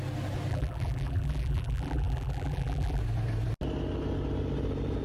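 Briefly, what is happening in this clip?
Fishing boat's diesel engine running with a loud, steady drone, heard from on board.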